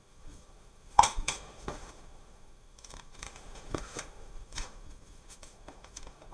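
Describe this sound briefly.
A wooden craft stick scraping and knocking against the inside of a plastic party cup as thick acrylic paint is scraped out, with plastic cups handled on the table. Sharp, short scrapes and clicks come in clusters.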